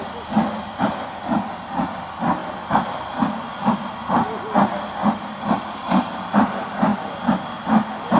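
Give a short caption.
Steam locomotive working a train.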